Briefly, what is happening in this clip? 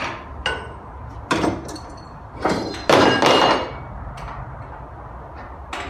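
Metal clanks and knocks from the cast-iron tables and locking levers of a combination planer-thicknesser being closed and clamped to set it up as a jointer.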